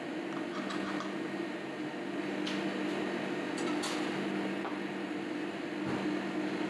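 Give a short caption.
Kitchen utensil clatter: sharp knocks and scrapes as spice paste is tipped and scraped from a plastic blender chopper bowl into a steel pot, over a steady low hum.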